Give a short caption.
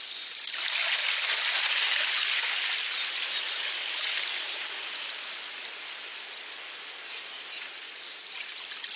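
Small waves washing onto a pebble beach.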